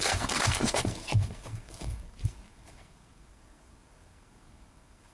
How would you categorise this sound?
Sound effects > Human sounds and actions